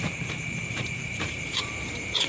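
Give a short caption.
Steady high chirring of night crickets.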